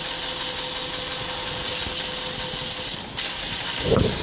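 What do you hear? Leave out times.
Steady hiss of an abrasive sanding sponge pressed against the spinning shell of an electric bicycle hub motor, sanding down the epoxy filler.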